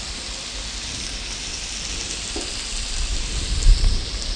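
Chopped green tomatoes, onion and par-boiled elephant-foot yam sizzling in hot oil in a kadai: a steady frying hiss, with a few soft knocks about three and a half seconds in.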